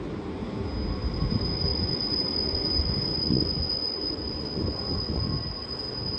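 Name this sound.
train wheels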